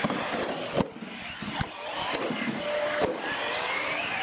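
Radio-controlled trucks racing on a concrete floor: the high whine of their motors rising and falling over tyre noise, with a few sharp knocks about one and three seconds in.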